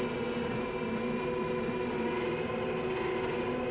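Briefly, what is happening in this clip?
Skid steer's engine and hydraulics running steadily with a continuous whine, heard from inside the cab while it pushes a hydraulic power rake through loose dirt.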